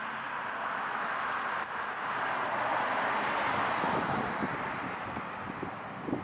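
Road traffic: a passing vehicle's rush of road noise that swells about two and a half to three and a half seconds in and then eases off, over a low rumble.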